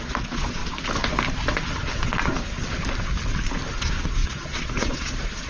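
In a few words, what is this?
dog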